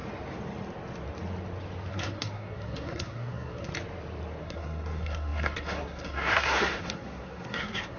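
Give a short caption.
Scattered clicks, taps and scrapes of prying tools working at the edge of an iPad Pro's glass screen assembly and aluminium frame.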